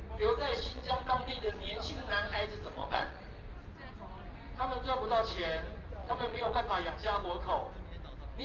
Qingdao E. Rd., Taipei City - occupied Legislative Yuan
Walking through the site in protest, People and students occupied the Legislative Yuan
Binaural recordings
Taipei City, Taiwan